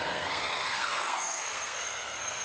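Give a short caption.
Freewing F-18 90 mm electric ducted fan RC jet in flight: a steady high-pitched fan whine over rushing air.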